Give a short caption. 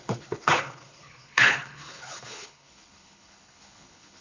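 Large kitchen knife chopping raw whole chickens on a wooden cutting board.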